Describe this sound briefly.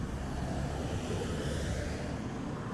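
An unseen vehicle running past.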